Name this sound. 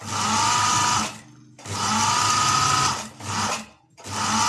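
sewing machine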